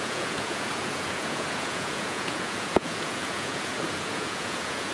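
Steady hiss of vegetables frying in a stockpot on a wood-burning firebox stove, mixed with a rushing stream, broken by one sharp knock about three seconds in.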